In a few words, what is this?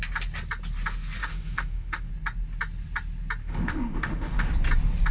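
truck engine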